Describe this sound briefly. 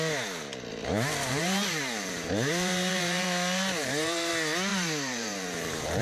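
Husqvarna two-stroke chainsaw bucking a felled tree trunk.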